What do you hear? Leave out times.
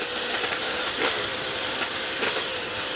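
KTM EXC 125's single-cylinder two-stroke engine running under way, its buzzing pitch rising and dipping as the throttle is opened and eased off, over a steady hiss.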